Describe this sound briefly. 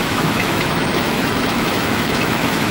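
Heavy hail falling steadily, a dense continuous patter of small impacts, with a few sharper single ticks standing out above it.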